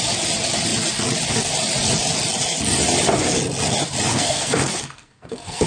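Remote-control poop toy running with a continuous hissing rasp that cuts off about five seconds in.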